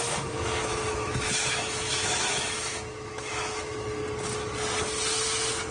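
Shop vacuum running with a steady whine while its nozzle is worked over the cylinder bores of an engine block, sucking up rust and debris, with irregular scraping bursts.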